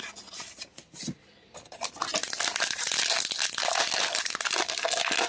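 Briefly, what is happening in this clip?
Foil wrapper of a trading-card booster pack being torn open and crinkled by hand.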